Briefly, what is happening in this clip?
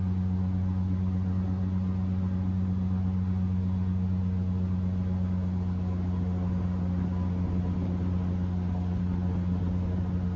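Airboat engine and propeller running steadily at cruising speed: a loud, constant deep drone that neither rises nor falls.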